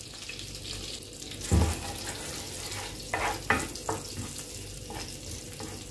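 Cumin seeds sizzling in hot oil and butter in a tawa, stirred with a wooden spatula that knocks against the pan several times. A dull thump about one and a half seconds in is the loudest sound.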